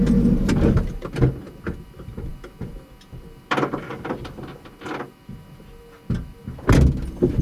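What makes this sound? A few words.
hydraulic pump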